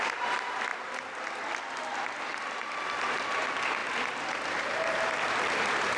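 Audience applauding, with one nearby person's claps standing out at about three a second in the first couple of seconds.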